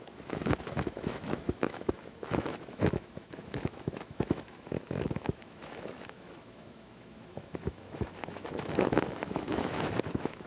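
Scattered soft clicks and rustles from the recording phone being handled, over a faint hiss, quieter for a couple of seconds just past the middle. No noise comes from the apartment being checked.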